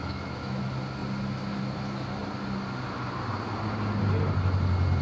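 A machine running with a steady low drone and an even hiss; the drone grows a little louder about four seconds in.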